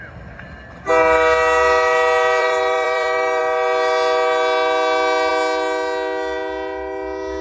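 Union Pacific diesel locomotive's multi-chime air horn sounding one long, loud blast for a grade crossing, coming in sharply about half a second in and easing a little near the end. The low rumble of the locomotives' diesel engines runs underneath.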